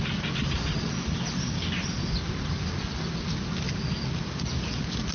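A kitten's paws stepping through dry leaves and twigs: scattered light crackles and rustles over a steady low rumble.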